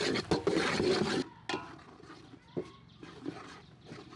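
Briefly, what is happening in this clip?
Palm sugar sizzling and crackling as it melts and caramelizes in a hot metal pot, with stirring and scraping in the pot.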